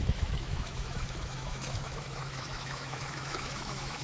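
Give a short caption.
Shallow water running and trickling through a narrow channel.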